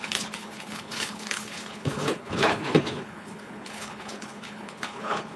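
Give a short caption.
Clear plastic zip-lock bag of heat-shrink tubing crinkling and rustling as hands dig through it, with scattered sharp clicks and taps. A steady low hum runs underneath.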